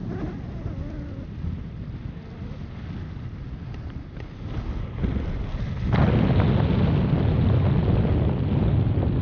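Air rushing over the microphone of a camera on a paraglider in flight: a steady wind roar that gets much louder suddenly about six seconds in.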